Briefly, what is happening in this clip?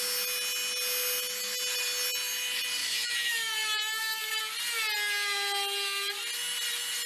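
Dremel oscillating multi-tool cutting into a hardwood log, its motor giving a steady whine.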